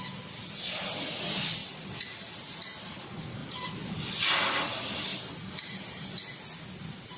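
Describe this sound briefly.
G.Weike fiber laser cutter cutting steel sheet.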